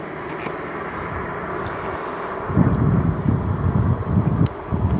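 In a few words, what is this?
flamingo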